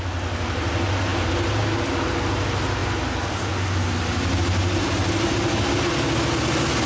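Approaching Norfolk Southern diesel-electric freight locomotives, engines running with a steady low drone that grows slightly louder about a second in.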